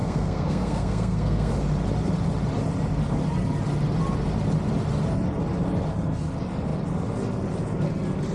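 Vaporetto (Venetian waterbus) engine running steadily as the boat cruises: a low, even drone with a rushing hiss above it.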